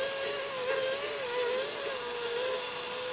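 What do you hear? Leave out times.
Angle grinder with an abrasive cutting wheel cutting through steel plate: a high hissing whine whose pitch wavers as the wheel is loaded.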